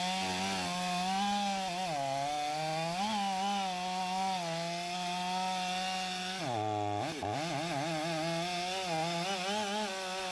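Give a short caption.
Stihl 500i chainsaw running under load as its 28-inch bar and full-complement Stihl RS chain cut through hardwood logs, the engine note sagging and recovering as the chain bites.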